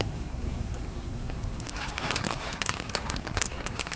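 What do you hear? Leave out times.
Log campfire crackling and popping, throwing sparks.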